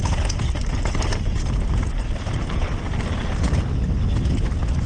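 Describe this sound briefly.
Mountain bike rolling fast down a rocky dirt trail: tyres on dirt and stones with frequent knocks and clatter from the bike over bumps, under heavy wind buffeting on the camera microphone.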